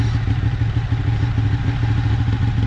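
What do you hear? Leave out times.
Riding noise on an e-bike.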